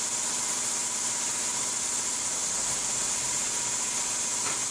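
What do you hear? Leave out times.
Steady hiss of rushing air.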